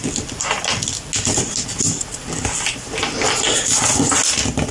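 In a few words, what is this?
paper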